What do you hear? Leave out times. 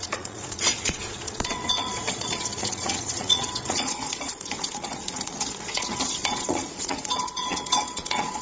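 Mustard and cumin seeds, crushed garlic, curry leaves and dried red chillies sizzling steadily in hot oil in a steel pot: a rasam tempering frying.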